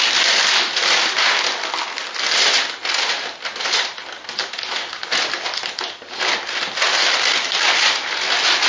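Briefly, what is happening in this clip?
Clear plastic vacuum-bagging film crinkling and rustling as it is handled and pulled by hand, in irregular bursts.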